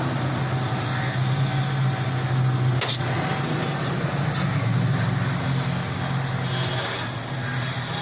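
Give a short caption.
Steady hiss of a gas welding torch flame working on a car's exhaust silencer, over the low hum of an engine running.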